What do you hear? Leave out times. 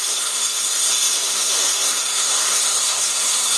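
MIG welding arc laying a fillet bead on a steel T-joint.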